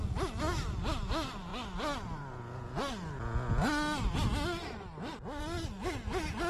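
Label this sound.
RC truck engine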